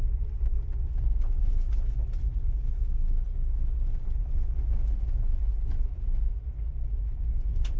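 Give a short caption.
A Jeep driving on a dirt road, heard from inside the cabin: a steady low rumble of engine and tyres.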